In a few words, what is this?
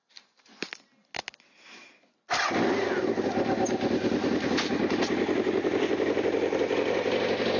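motorcycle engine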